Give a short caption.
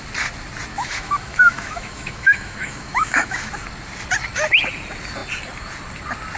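Month-old Bắc Hà puppies whimpering: scattered short, high squeaky whines.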